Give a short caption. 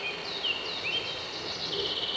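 Small songbirds singing.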